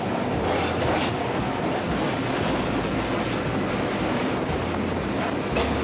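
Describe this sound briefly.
Electric tram running along its rails, heard from on board: a steady rumble and rattle of the wheels on the track, with a few sharper clacks.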